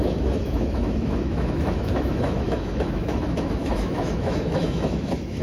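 Freight train cars rolling past close by: a steady rumble of steel wheels on rail with irregular clacks as the wheels cross rail joints, easing slightly near the end.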